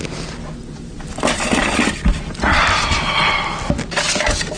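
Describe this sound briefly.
Paper rustling and crinkling as a hand rummages through a plastic recycling bin, with a few sharp knocks along the way.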